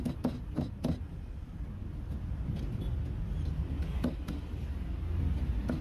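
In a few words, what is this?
cleaver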